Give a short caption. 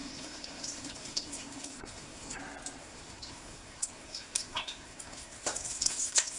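Hot oil sizzling and crackling in a frying pan around a low-carb egg roll as it shallow-fries and is turned with a spatula.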